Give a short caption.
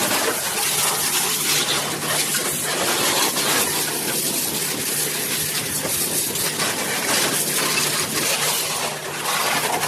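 High-pressure washer jet spraying water onto a car and the wet floor: a steady hiss with splashing.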